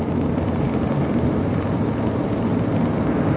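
Steady road and engine noise inside a minivan cruising at highway speed: a low, even rumble with nothing standing out.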